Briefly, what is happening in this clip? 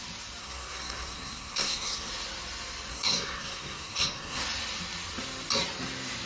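Spatula stirring and tossing vegetables in a stainless steel wok.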